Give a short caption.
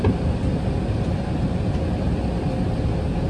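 Steady cabin noise of an Airbus A380 airliner in flight, heard from an economy seat.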